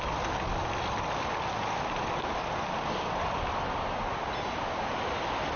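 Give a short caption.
Bicycle ridden slowly up a tarmac road climb: steady tyre and wind noise on the bike-mounted camera's microphone.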